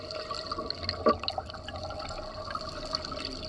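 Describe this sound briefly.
Muffled underwater sound from a camera underwater: water moving, with scattered clicks, knocks and gurgles.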